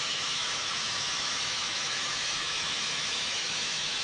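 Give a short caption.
Multi-blade Mushtaba bridge saw cutting eight granite blocks at once.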